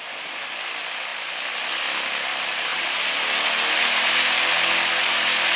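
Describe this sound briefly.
Large homemade brushless (BLDC) motor running under throttle on a thrust test, turning a propeller: a loud multi-tone whine over rushing air.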